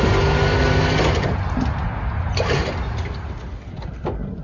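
Electric winch whirring steadily for about a second and then stopping, followed by a few sharp clicks and knocks of cable and metal as the truck starts to roll on the trailer, the loudest click near the end.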